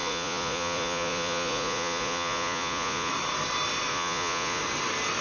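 UV Care handheld mattress vacuum cleaner (v2.0) running steadily, a high whine over the motor noise, as it is pushed across a mattress.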